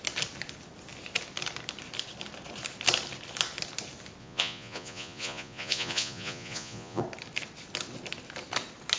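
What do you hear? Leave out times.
A sheet of kraft paper being folded and creased by hand: irregular crinkling and crackling, with frequent sharp snaps as folds are pressed in.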